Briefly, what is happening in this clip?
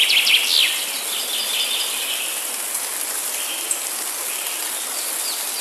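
Wind rustling through pine and broadleaf treetops as a steady hiss.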